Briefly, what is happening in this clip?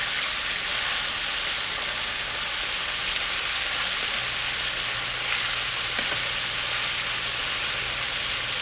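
Battered slices of elk heart shallow-frying in about a quarter inch of oil over high heat in a skillet: a steady sizzle.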